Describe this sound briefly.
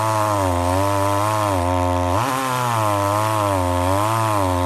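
Two-stroke petrol chainsaw cutting through a felled tree trunk, the engine note wavering up and down as the chain bites into the wood.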